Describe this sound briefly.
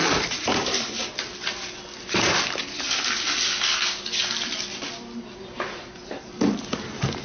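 Cardboard shipping case and shrink-wrapped boxes being handled: flaps scraping, cardboard rubbing and boxes knocking as they are slid out and set down.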